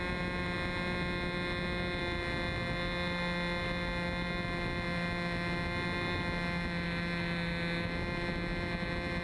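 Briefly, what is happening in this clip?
A model plane's two-stroke glow engine, heard close up from a camera under the plane.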